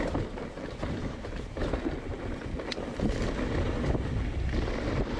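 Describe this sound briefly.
Wind rushing over the microphone along with a Santa Cruz Nomad V6 full-suspension mountain bike's tyres rolling over dirt and rock, the frame and chain rattling and knocking over bumps as it descends the trail.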